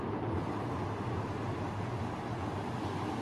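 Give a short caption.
Ocean surf breaking and washing up a sandy beach, a steady, unbroken rush of noise.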